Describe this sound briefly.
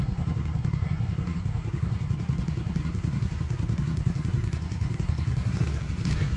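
Indian bobber motorcycle's V-twin engine idling.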